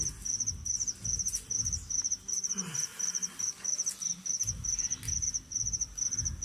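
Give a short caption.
Cricket chirping.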